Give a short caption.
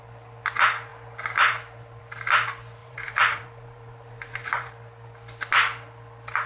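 Kitchen knife slicing a red onion on a wooden cutting board.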